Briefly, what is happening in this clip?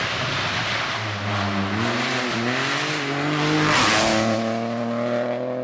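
Rally car engine revving hard, its pitch climbing through each gear and dropping sharply at every shift or lift-off, over several short runs. A sharp loud bang stands out late on.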